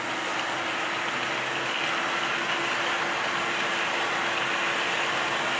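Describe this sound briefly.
HO scale model locomotives running on track.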